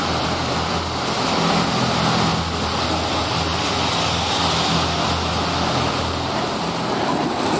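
Irish Rail diesel multiple unit moving slowly past the platform, its underfloor diesel engines giving a steady low hum with a wash of rumble. Near the end the sound changes to a city street with a tram.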